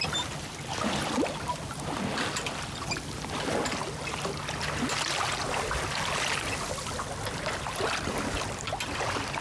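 Water swishing and splashing irregularly along the hull of a sailboat under way, over a faint steady low hum.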